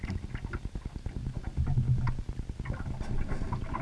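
Small outboard motor on a fishing boat running at low speed with a rapid, even putter, a little louder from about halfway through, with a few light clicks over it.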